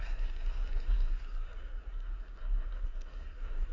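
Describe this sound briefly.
Wind buffeting the helmet-mounted camera, with the rush of a speed trike's wheels rolling over the road during a fast descent.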